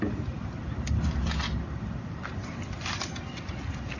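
Thin clear Mylar plastic sheet crinkling in short crackles, about half a dozen times, as a hand slides over it while tracing with a marker, over a steady low rumble.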